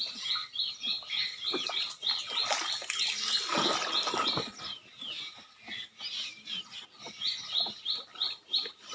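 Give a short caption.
Water sloshing and splashing as a bamboo pole pushes a banana-trunk raft through shallow floodwater.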